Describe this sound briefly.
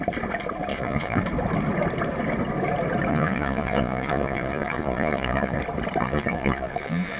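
Scuba regulator breathing heard underwater.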